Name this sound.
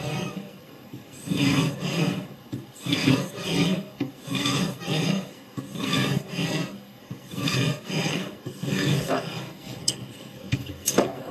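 knife sharpener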